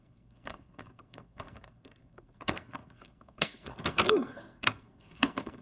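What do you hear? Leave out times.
Hands handling small plastic toy playset pieces and doll parts: scattered clicks, taps and rustles.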